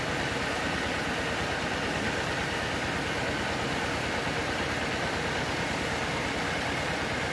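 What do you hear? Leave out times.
Engine-driven rice milling machine running steadily: the engine's firing and the belt-driven huller and polisher with grain passing through.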